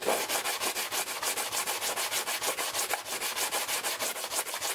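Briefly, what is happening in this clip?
Small wooden strip rubbed back and forth by hand on a sheet of sandpaper laid flat: a rapid scratching with a few short pauses.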